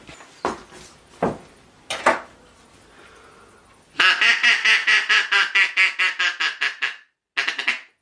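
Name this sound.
duck call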